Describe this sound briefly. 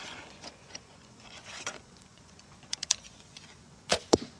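A Diamond compound bow shot: a sharp crack as the string is released.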